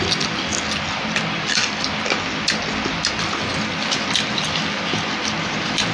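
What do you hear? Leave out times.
Hand eating from a steel plate: fingers tearing puri and mixing rice with wet chicken curry, giving soft squishes and scattered sharp clicks against the plate.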